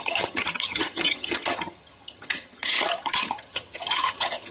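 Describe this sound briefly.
Biting and chewing of raw honeycomb.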